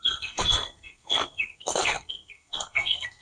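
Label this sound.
footsteps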